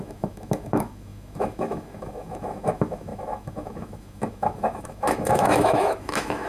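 Small clicks and rustling of hands handling a wired mouse circuit board in a helping-hands clamp and its cable, with a cluster of louder clicks and rubbing a little past the middle and a few sharp clicks near the end.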